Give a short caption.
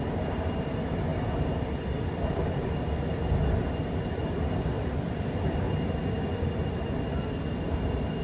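Mumbai Metro MRS-1 train (BEML stock) running steadily, heard from inside the passenger car: an even rumble of wheels on track, with a faint constant high-pitched whine.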